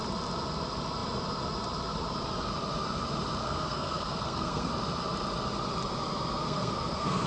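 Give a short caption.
Propane weed-burner torch running steadily: a loud, even hiss with a faint steady whistle, aimed into a pile of wet brush to get it burning.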